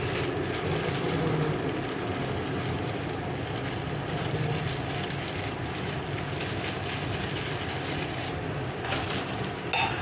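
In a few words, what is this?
pan stirring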